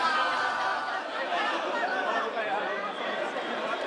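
Loud crowd chatter: many voices talking and calling out at once, none standing out.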